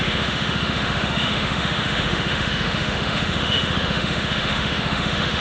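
Small engine of a motor pump running steadily, with a rapid, even low pulse, supplying water through a hose to a gold-mining sluice.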